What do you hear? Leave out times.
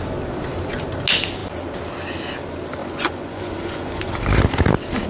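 Handling noise as a fabric dog muzzle is fastened and the dog is held.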